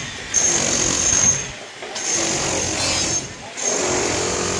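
Construction machinery at a concrete roof pour, running loud with a steady high whine over a rough clatter, cutting out briefly twice.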